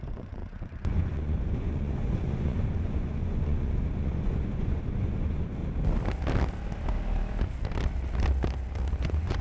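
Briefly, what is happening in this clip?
Honda CX500 V-twin motorcycle engine running under way, picked up by a tiny mini DV camera's built-in microphone along with wind rumble.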